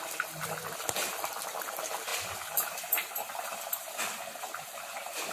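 Fish curry in tamarind broth boiling in an aluminium pot, a steady bubbling with many small pops.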